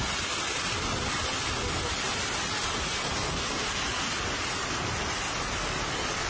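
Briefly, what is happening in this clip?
Steady rushing and splashing of floodwater thrown up by a car's tyres as it drives through a flooded road.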